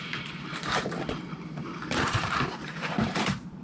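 Chewing a crisp vegetable cracker, with a few short, louder crunches about a second in, around two seconds and just after three seconds.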